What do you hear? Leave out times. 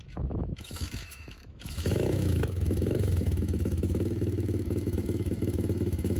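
A 125cc pit bike's single-cylinder four-stroke engine being started on choke.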